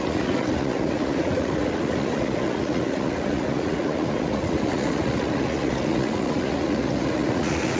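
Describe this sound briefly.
Sea surf and seawater washing over a rocky shore and tide pools.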